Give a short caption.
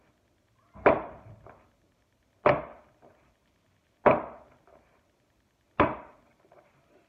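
Clay being pounded flat on a work table.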